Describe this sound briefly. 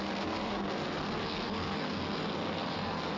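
A loud, steady engine drone with a constant low hum and a dense noisy rush over it, unchanging throughout.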